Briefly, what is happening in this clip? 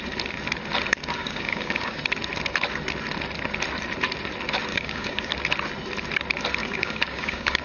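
Inside a Gorenje GS 53314 W dishwasher during the wash: water jets from the rotating spray arm spatter steadily against the dishes and the camera, over a constant low hum from the wash pump.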